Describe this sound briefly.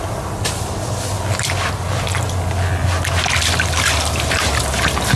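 Scattered light scuffs and clicks of footsteps on a wet concrete tee pad, over a steady low hum.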